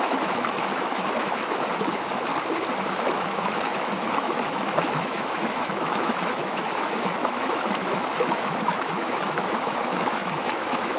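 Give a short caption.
Shallow creek water running steadily over gravel and stones.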